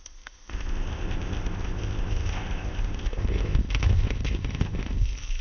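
Car driving at speed as picked up by an in-car dashcam: loud, steady low road and engine rumble with wind noise and a few clicks. It starts suddenly about half a second in and cuts off abruptly near the end.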